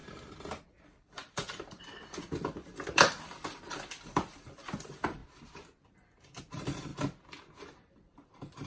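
Scissors cutting and scraping through heavy packing tape on a cardboard box: a run of irregular scrapes and clicks, with a sharp knock about three seconds in and two short pauses later on.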